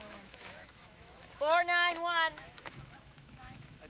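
One loud, drawn-out shout from a person, held a little under a second and starting about one and a half seconds in, over a faint steady outdoor background.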